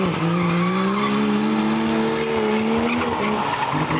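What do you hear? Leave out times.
A BMW and a Nissan Skyline drifting in tandem: their engines rev up and fall back again and again as the drivers work the throttle, over continuous tyre squeal from the sliding tyres.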